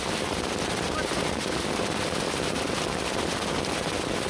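Rain falling steadily, a dense, even patter of drops.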